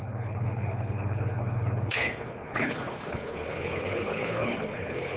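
Haier top-loading automatic washing machine running in spin-only mode, its drum spinning with a steady low motor hum. A little after two seconds in come two sharp knocks less than a second apart, then the spinning goes on.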